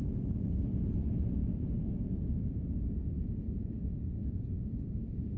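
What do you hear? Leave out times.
Steady low rumble of an airliner's jet engines and airflow, heard inside the passenger cabin during the climb after takeoff.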